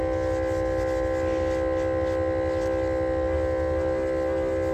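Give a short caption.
A steady machine hum with tissue rubbing and tapping on LCD glass while glue residue is wiped off.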